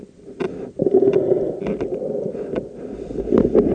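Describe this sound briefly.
Muffled underwater sloshing and rumbling as a spearfishing diver swims through dense river weed.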